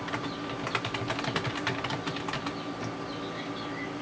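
Rapid light clicks of keys on a computer keyboard for about two and a half seconds, thinning out to a few scattered clicks.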